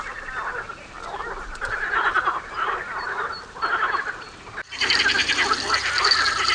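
Frogs croaking in chorus, the calls coming in bursts about once a second. About two-thirds of the way through the sound cuts abruptly to a denser chorus, and a steady high tone joins near the end.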